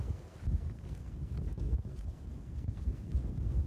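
Wind blowing across the camera microphone, a low rumble that rises and falls in gusts.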